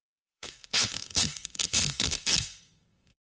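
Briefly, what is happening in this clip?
Packing tape being handled against a nylon puffer jacket.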